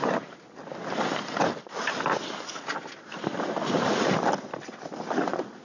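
Irregular rustling of fabric and sail bag brushing close against the microphone, with a few sharp knocks of handling.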